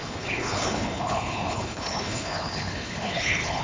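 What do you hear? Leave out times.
Birds calling.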